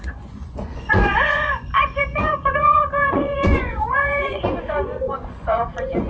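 A woman's high-pitched voice making drawn-out, wavering wordless sounds, starting about a second in and running several seconds.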